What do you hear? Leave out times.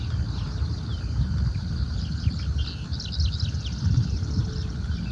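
Birds chirping and calling, with short falling notes and trills, over a steady low rumble of wind on the microphone.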